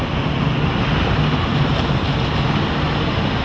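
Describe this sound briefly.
Motorboat engine running steadily at speed, a low drone under the rush of water and spray, with wind buffeting the microphone.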